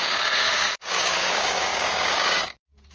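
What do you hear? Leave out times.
A small electric motor running with a dense, steady buzz, cut off abruptly many times in quick succession.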